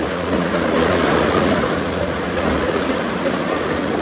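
Steady background noise: an even hiss with a faint low hum beneath it.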